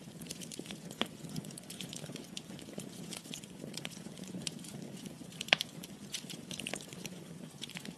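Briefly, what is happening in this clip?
Log fire crackling.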